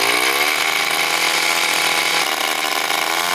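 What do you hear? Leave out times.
Small see-through Wankel rotary engine running at high speed with a buzzing whine.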